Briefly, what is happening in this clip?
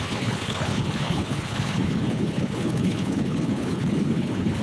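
Engine of a walk-behind tractor running steadily.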